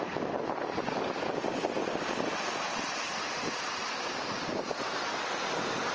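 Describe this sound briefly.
Steady rush of heavy rain, with wind buffeting the microphone.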